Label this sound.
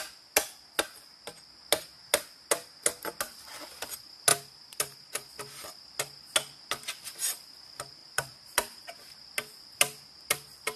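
tool strikes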